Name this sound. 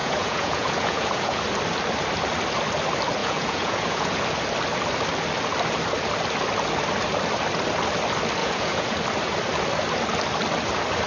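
creek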